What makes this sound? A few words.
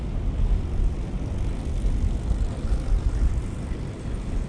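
wind noise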